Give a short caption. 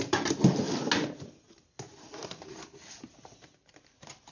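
A plastic bottle handled and knocked down on a stone kitchen countertop again and again.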